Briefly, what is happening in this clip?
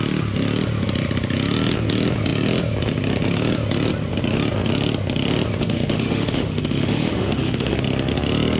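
Dirt bike engines revving hard as they push through deep mud, the pitch climbing and falling again and again.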